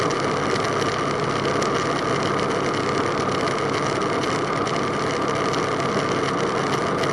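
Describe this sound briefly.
Roland Aircraft Z602 ultralight's engine and propeller running steadily in flight, heard from inside the cockpit.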